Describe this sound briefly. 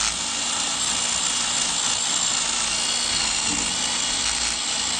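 Cordless drill spinning a wire brush against a blower motor shaft, scrubbing rust off the steel: a steady motor whine with a scratchy hiss of wire on metal, the speed dipping briefly a few times as the brush bears on the shaft.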